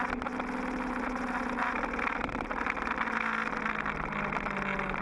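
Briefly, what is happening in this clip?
Honda VFR800's V4 engine under way, heard from a camera on the bike's tail rack.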